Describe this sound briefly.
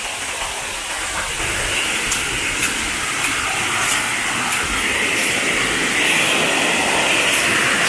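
Stream water rushing down a cascade over granite boulders.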